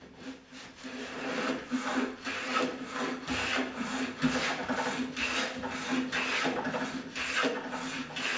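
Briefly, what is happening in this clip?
Quick repeated rasping strokes of a hand tool working wood.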